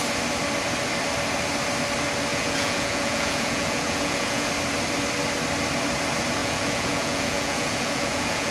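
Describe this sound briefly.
Steady mechanical drone of building machinery: a constant hum with several fixed pitches over an even whirring noise. It is the intrusive noise being recorded as noise pollution.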